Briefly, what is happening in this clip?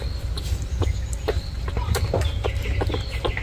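A puppy suckling milk from a feeding bottle.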